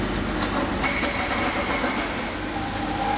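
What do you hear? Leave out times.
Diesel engine of a JCB tracked demolition excavator running steadily under load, with concrete rubble grinding and a few sharp knocks as the building is torn down.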